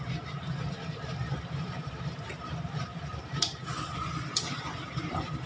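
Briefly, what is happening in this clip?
Mutton curry cooking in a steel wok on a gas stove: a steady hum and hiss runs throughout, with a few sharp clinks as a metal spatula stirs the pan.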